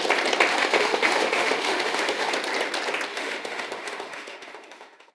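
Audience applauding: many hands clapping in a dense patter that starts just after the start, fades, and is cut off about five seconds in.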